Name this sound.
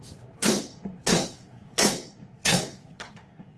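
nail gun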